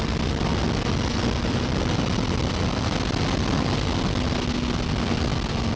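Suzuki GSX-S 1000's inline-four engine running steadily at highway cruising speed, mixed with heavy wind rush over the microphone.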